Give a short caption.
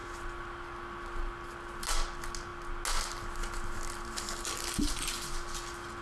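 Hands handling craft materials on a table.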